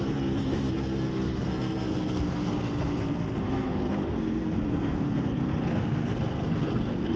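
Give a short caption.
Two-stroke engine of a Yamaha RX motorcycle running under way, over wind and road noise.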